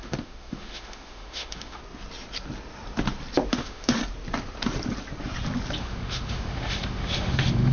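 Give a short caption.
A large kitchen knife slicing a red onion held in the hand, with no board.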